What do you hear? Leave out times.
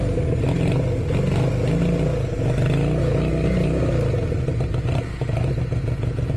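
A 1985 Honda CM125's parallel-twin four-stroke engine.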